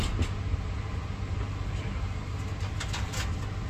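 Steady low rumble of a passenger train running, heard inside its compartment. A knock comes just after the start, and a few sharp clicks near the end as the sliding compartment door is handled.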